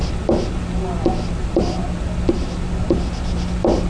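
Pen stylus writing on a tablet screen: a series of light taps, roughly one every half second, with faint scratching between them, over a faint steady low hum.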